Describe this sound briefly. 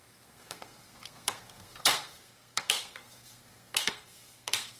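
Plastic screen bezel of an HP ProBook 4440s laptop being pressed onto the lid, its clips snapping into place one after another: a series of sharp clicks at irregular intervals.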